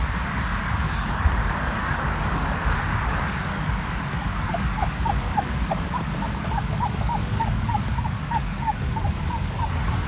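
A cloth wiping a car windshield, rubbing on the glass. From about halfway through come short, rising squeaks, about three a second. A steady low rumble runs underneath.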